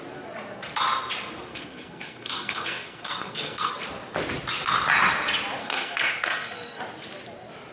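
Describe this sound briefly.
Épée blades clashing.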